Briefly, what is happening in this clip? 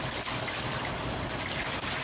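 Liquid dripping and trickling, with many small scattered taps and clicks, from wet plaster work.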